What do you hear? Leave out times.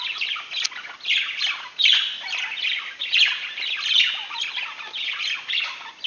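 Several pet budgerigars chattering and warbling continuously.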